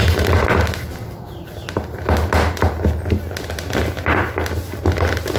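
Hands pressing and stretching soft bread dough out in an aluminium baking pan: irregular soft thumps and taps as the pan shifts and knocks on the counter, quieter for about a second near the start.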